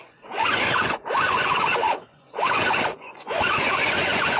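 An RC rock crawler's electric motor and geared drivetrain whining in short throttle bursts as it claws up a rock step. There are about five bursts with brief pauses between them, and the whine rises and falls within each one.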